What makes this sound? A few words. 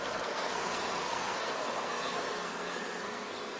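combine harvester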